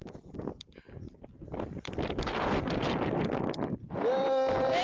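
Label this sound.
wind, yell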